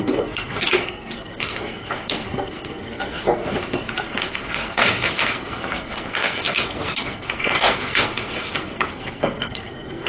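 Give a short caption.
Sheet of origami paper being handled, folded and creased by hand: irregular crisp crackles and rustles, with sharper snaps scattered throughout.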